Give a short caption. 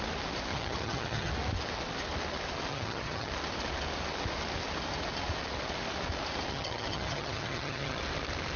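Heavy thunderstorm downpour, rain falling steadily and hard.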